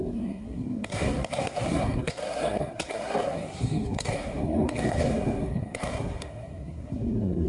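Shotgun shots on a driven pheasant shoot: about seven sharp reports at uneven intervals, several close together about a second in, over wind rumbling on the microphone.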